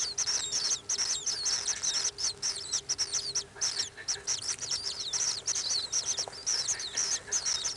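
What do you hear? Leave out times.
Common kingfisher nestlings in the nest chamber giving a rapid, unbroken run of high chirping begging calls, with a faint steady hum underneath.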